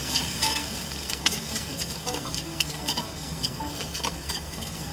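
Steel spatula stirring potato and papaya pieces in a stainless-steel kadhai, with irregular clicks and scrapes of metal on the pan. Light sizzling of the vegetables frying in oil runs underneath.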